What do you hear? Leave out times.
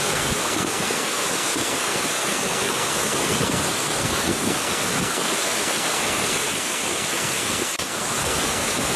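Waterfall rushing: a steady, even noise of falling water.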